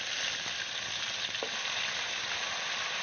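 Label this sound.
frying food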